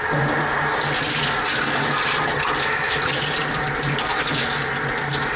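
Kitchen faucet turned on about a third of a second in, then water running steadily from the tap into a nonstick frying pan held under the stream, splashing as the pan is rinsed.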